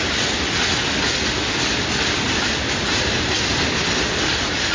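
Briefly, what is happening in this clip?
Wagons of a long iron ore freight train rolling past, their wheels clattering over the rail joints in a steady stream of clicks and knocks.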